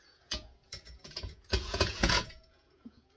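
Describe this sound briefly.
Cordless drill-driver tightening the screws that hold a ceiling fan's motor to its mounting bracket, running in three short bursts.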